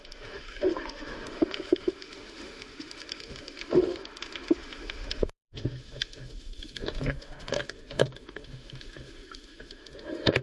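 Water heard from just below the surface: muffled sloshing and gurgling with many small clicks and knocks. There is a brief total dropout about five and a half seconds in.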